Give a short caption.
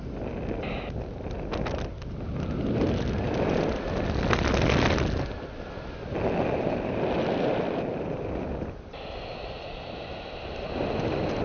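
Airflow buffeting the microphone of a paraglider in flight: a steady rushing rumble that swells and drops in gusts.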